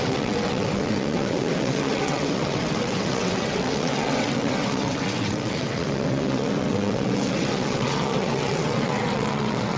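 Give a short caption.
Modified stock cars' V8 engines at racing speed: several engines overlapping in a loud, continuous drone, their pitches wavering as the cars come round.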